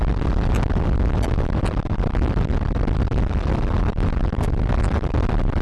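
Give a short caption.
Honda CBR125R motorcycle under way at riding speed: loud, steady wind rush on the action camera's microphone, with the bike's engine buried underneath.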